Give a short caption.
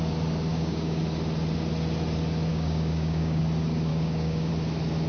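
Light aircraft's engine and propeller heard from inside the cabin in flight: a loud, steady, even drone that holds one pitch throughout.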